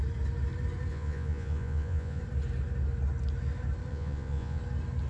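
1962 Chevrolet Impala's engine idling steadily as it warms up, a low, even rumble.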